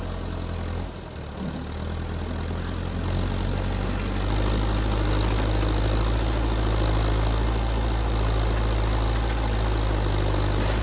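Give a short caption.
Backhoe loader's engine running under load while its front bucket pushes crushed stone, the engine note dipping and rising several times.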